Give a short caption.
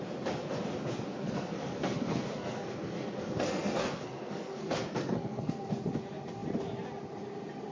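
Passenger train running at speed, heard from an open coach doorway: a steady rush of wheel and rail noise with an irregular clatter of wheels over rail joints.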